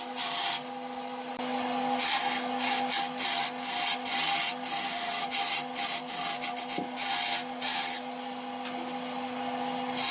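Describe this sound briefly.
Wood lathe running with a steady motor hum while a hand-held turning tool cuts a spinning wooden blank, a rough, irregular scraping as shavings tear off.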